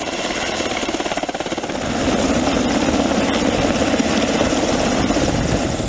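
Military helicopter hovering low, its rotor beating rapidly; the sound grows louder and steadier about two seconds in.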